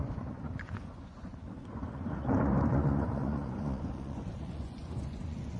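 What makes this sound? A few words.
thunder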